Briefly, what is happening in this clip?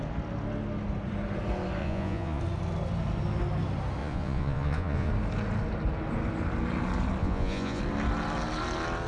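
Race car engines running hard as several cars pass one after another, each engine's pitch climbing through a gear and dropping back at the shift, over a steady low engine drone.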